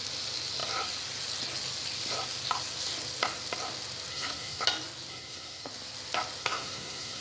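Radish strips and vegetables sizzling in hot oil in a pan, a steady frying hiss, while a spatula stirs them. From about two and a half seconds in, the spatula knocks and scrapes against the pan several times.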